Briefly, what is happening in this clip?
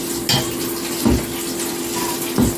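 Tap water running steadily with a faint steady hum, while hand-mixing dough in a stainless steel bowl gives three short knocks.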